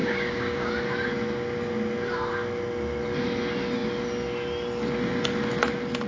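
Steady hum of aquarium equipment with a constant tone. Faint voices sound in the background during the first couple of seconds, and a few sharp clicks come near the end.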